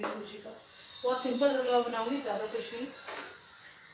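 A woman speaking in short phrases, with a pause in the middle.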